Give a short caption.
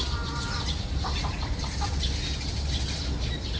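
Outdoor ambience: birds chirping and calling over a steady low rumble.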